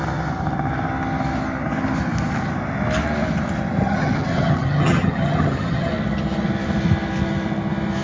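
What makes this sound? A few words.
pocket bike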